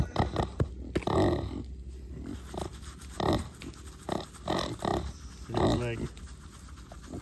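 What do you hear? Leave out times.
Kunekune pig giving short, scattered grunts while lying down and being rubbed.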